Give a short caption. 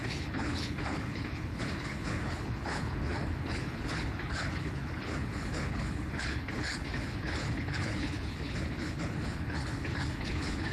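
Empty mineral hopper wagons of a freight train rolling past: a steady rumble of steel wheels on the rails with a rapid run of clicks as the wheels cross rail joints.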